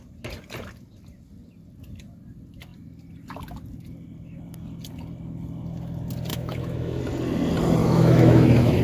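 Small wet clicks and squelches of hands working in shallow mud and water. Under them runs a steady engine hum that grows louder over the last few seconds and is loudest near the end, like a motor vehicle passing close by.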